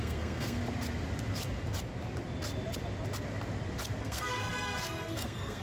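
Knife chopping and shaving the husk of a young green coconut, with sharp chops coming irregularly, a few a second, over steady street-traffic rumble. A vehicle horn honks briefly about four and a half seconds in.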